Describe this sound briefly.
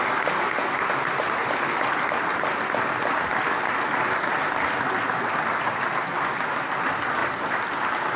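Audience applauding an award recipient: a dense clatter of many hands.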